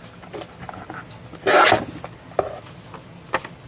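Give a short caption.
Paper being handled on a desk.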